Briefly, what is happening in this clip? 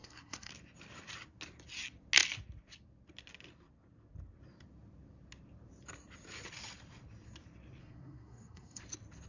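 Close handling noises of fingers working small foam beads onto a fishing hook over a small metal tin: scattered light clicks, rubs and rustles.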